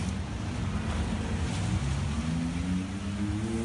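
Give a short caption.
Demolition derby car engines running loud.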